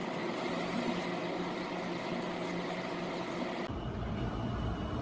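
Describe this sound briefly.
Steady hiss and hum of room tone, with no distinct knocks or thuds.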